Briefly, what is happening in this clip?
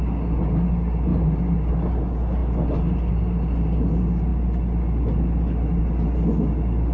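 Steady low rumble of a Nuriro passenger train running at speed, heard from inside the passenger car, with a few faint clicks.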